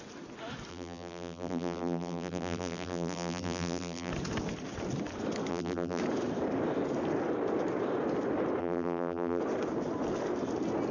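Mountain bike (a Giant Trance) riding fast down a leaf-covered dirt trail: tyres rolling over dry leaves and packed dirt with a dense rattle of chain and frame and a rushing noise, louder from about one and a half seconds in.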